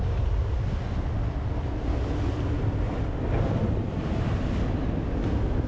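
Strong wind buffeting the microphone over the steady rush of surf against the rocks, the wind rising sharply at the start and then staying strong.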